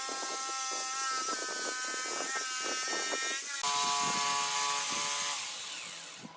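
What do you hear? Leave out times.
Handheld electric jigsaw cutting a curved outline in a wooden board.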